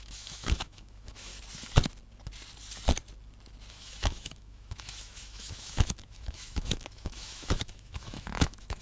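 Stiff paper cut-outs being handled and flipped through, crackling and rustling, with a sharp crisp snap about once a second as each card is turned or set against the stack.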